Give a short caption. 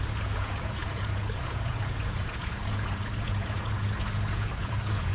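Shallow creek water running and trickling over gravel, heard close to the surface, steady throughout over a low rumble.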